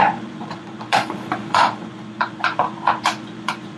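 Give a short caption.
A run of small, sharp clicks and taps at an uneven pace, about fifteen in all.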